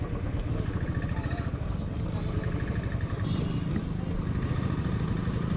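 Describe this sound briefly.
Royal Enfield Bullet single-cylinder engine running steadily at low speed, its exhaust pulsing, as the bike rides through slow town traffic.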